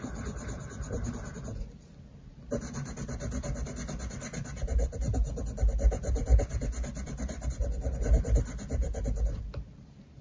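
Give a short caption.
Coloured pencil scratching on paper as it shades, with a few brief pauses.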